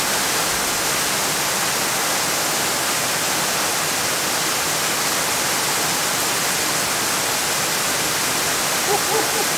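Waterfall and rocky stream rushing in a steady, unbroken roar of water.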